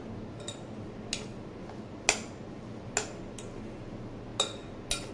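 Metal fork clicking against a glass bowl while mashing boiled potatoes: about eight sharp, irregular taps.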